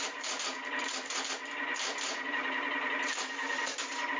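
Friden Flexowriter SFD typing and punching paper tape: sharp electric-typewriter key strokes with the tape punch clattering, about three or four a second for the first two seconds. The machine's motor then hums steadily, with a short harsher burst a little over three seconds in.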